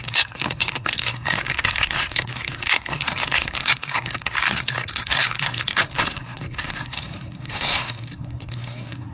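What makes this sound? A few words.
packaging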